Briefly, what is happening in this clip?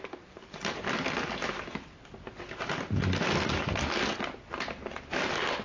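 Foil-laminate MRE pouch of cheddar cheese pretzels crinkling as it is handled and torn open, in irregular crackles.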